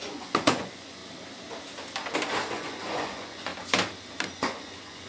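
Ceramic plates of soba handled and set down on a stainless steel counter: a few sharp clinks and knocks, two close together under a second in and more around four seconds, with light handling noise between them.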